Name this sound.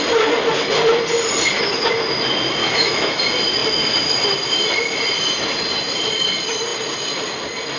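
subway train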